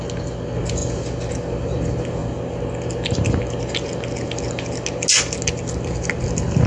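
Siamese cat licking and chewing at a treat held out on a blue stick: soft, wet little clicks of tongue and mouth, with one short, sharp noise about five seconds in.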